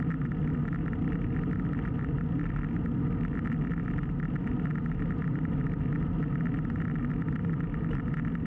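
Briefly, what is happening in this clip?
Steady rush of wind and road noise on the microphone of a bike-mounted action camera during a ride, unbroken and loud throughout.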